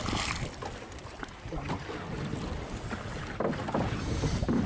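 Wind buffeting the microphone over water sloshing around a small fishing boat, with a short burst of splashing at the start as a hooked trevally thrashes at the surface, and a few light knocks later on.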